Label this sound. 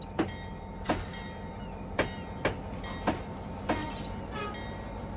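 knocks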